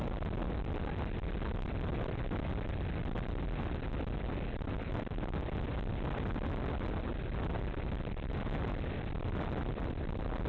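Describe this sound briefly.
Strong wind buffeting the microphone in a loud, steady low rumble, mixed with lake waves rolling and breaking on the shore.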